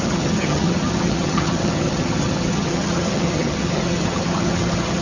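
Steady mechanical drone of restaurant ventilation fans, with a constant low hum under an even rushing noise.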